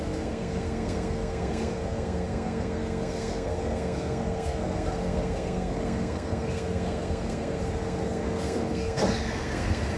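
Interior of a Kawasaki Heavy Industries C151 metro train: a steady hum with a constant tone while the train stands at the platform. About nine seconds in, a sharp clunk as the passenger doors open, and the tone stops.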